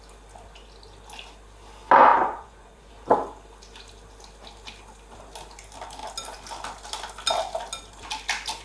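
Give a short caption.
A wire whisk beats pancake batter in a glass bowl.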